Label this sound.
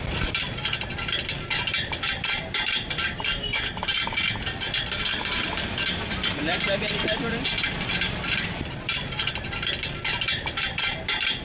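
spoke wrench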